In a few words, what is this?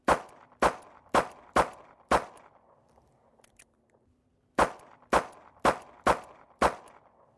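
revolver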